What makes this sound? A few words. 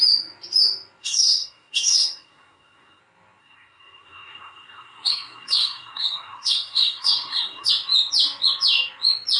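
sunbird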